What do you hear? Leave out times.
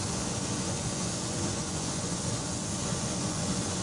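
Compressed-air gravity-feed paint spray gun hissing steadily as it sprays paint.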